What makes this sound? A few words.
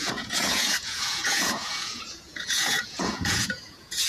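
trowel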